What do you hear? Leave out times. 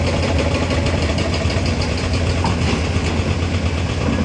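Hyundai 210 crawler excavator's diesel engine running steadily.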